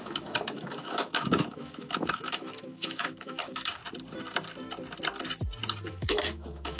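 Irregular clicks and taps of a screwdriver working a screw on a metal monitor arm while its cable cover is fitted back in place.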